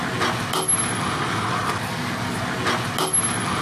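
A high-carbon spring-steel knife blade stabbed point-first into a wooden log twice, about two and a half seconds apart; each strike is a sharp knock followed by a brief high metallic ring from the blade.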